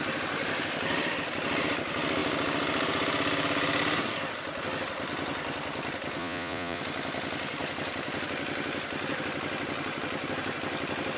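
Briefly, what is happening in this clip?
Ducati Hypermotard 939's L-twin engine through an Akrapovic exhaust.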